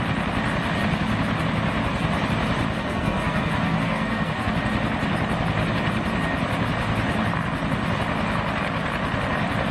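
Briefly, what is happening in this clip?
Bell 212 twin-turbine helicopter running on the ground with its rotors turning: a steady fast rotor beat under a high turbine whine that creeps slightly up in pitch.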